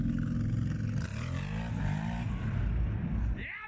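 Kawasaki KFX 700 V-Force quad's V-twin engine running under throttle in sand inside a concrete cooling tower, its pitch dipping and rising as the revs change after about a second.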